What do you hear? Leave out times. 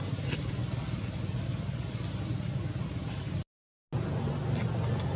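Steady outdoor background noise.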